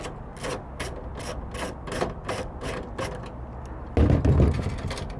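Socket ratchet clicking steadily, about four to five clicks a second, as it backs out the load center's main lug bolts. A dull thump about three and a half seconds in.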